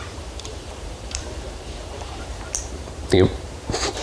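A quiet pause with a few faint, sharp clicks spread across it. Near the end comes one brief, louder sound from a person's voice.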